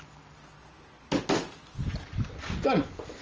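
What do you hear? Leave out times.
A small lead hammer tapping flat horseshoe nails into a wooden workboard at the lead came joints, pinning the leadlight panel tight: a few sharp, spaced taps.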